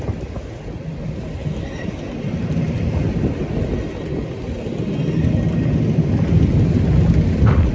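Norfolk Southern freight train rolling past, its railcars making a steady low rumble on the rails that grows louder through the second half, with a couple of brief squeaks near the end.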